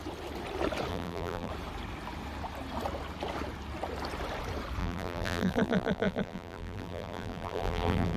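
Shallow sea water sloshing and lapping around a Labrador retriever as it swims. About five seconds in, a short, quickly pulsing vocal sound breaks in for about a second.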